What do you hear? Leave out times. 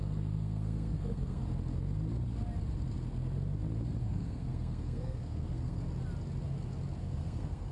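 Historic rally car engines running and being revved, their pitch rising and falling repeatedly, with crowd voices around them.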